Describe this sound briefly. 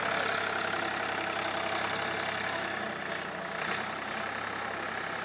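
Ford 260C tractor-loader's engine running steadily.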